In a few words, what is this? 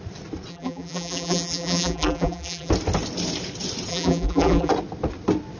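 sink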